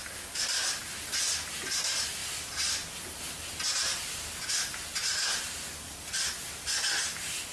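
Felt-tip marker drawing on flip-chart paper: a string of short, scratchy strokes, about two a second, with a longer stroke near the end.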